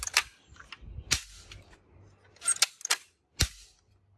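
Sharp plastic clicks and snaps from a toy ball-bullet rifle being worked by hand, coming in quick clusters of about three with short gaps between, one of them with a duller knock a little past the middle.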